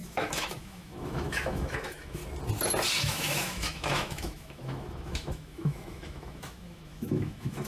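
Tarot cards being picked up and slid off a tabletop by hand, with light taps and knocks as they are gathered. The loudest is a rustle about two and a half seconds in.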